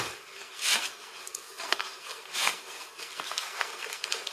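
Rustling and swishing of a cloth dust bag being handled as a shopping bag is pulled out of it, with a few louder swishes in the first three seconds.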